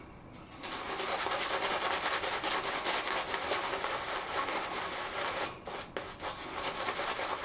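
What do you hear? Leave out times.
Two-band silvertip badger shaving brush working shaving-soap lather over the face and neck: a steady, fast, wet scratchy brushing.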